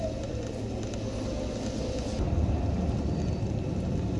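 Steady low rumble of a vehicle driving, the road and engine noise heard from inside the cabin.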